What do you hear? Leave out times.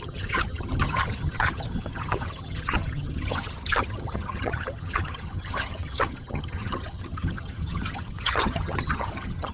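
Kayak paddle strokes.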